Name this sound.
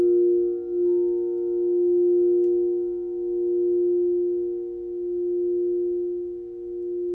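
singing bowl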